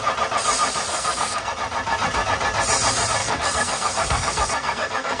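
A Land Rover Discovery II's starter cranks the engine over in an even, steady rhythm without it catching: the no-start fault. Spells of hiss come and go over the cranking.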